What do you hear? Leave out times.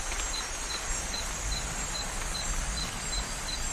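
Steady heavy rain in a rainforest at night.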